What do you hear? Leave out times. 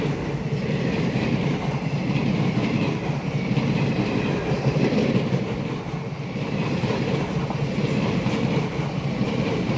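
Kanchanjungha Express passenger coaches passing at speed close by: a loud, steady rumble and clatter of wheels on the rails.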